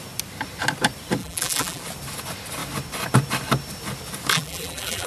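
Screwdriver undoing the screws of a plastic under-dash storage compartment: scattered small clicks and clacks of metal on plastic, with a couple of louder knocks around two seconds in and again past four seconds.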